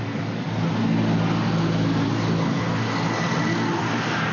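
Low, steady hum of a motor vehicle's engine running on the street close by, a little louder from about a second in.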